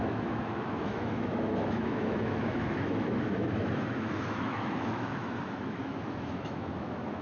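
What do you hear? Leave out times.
Double-stack intermodal freight train rolling past, its steel wheels rumbling and clicking over the rails.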